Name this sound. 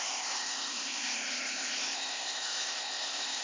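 hair dryer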